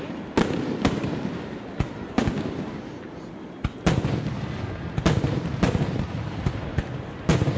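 Aerial firework shells bursting overhead: an irregular string of about a dozen sharp bangs, some in quick pairs, with a rolling rumble between them.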